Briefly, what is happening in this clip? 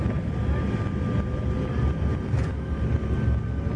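Cabin noise of a Bombardier CRJ900 after landing, heard from inside: a steady low rumble from the wheels and the rear-mounted General Electric CF34 turbofans.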